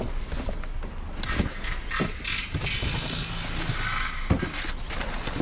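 Cardboard boxes being pulled from a van and thrown into a cardboard recycling skip: scraping and several dull thuds, the strongest about one and a half seconds in and again near the end. A steady low vehicle rumble runs underneath.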